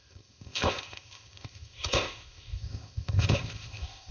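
A hand-held blade chopping into the base of a green bamboo culm: three sharp strikes, about one and a third seconds apart.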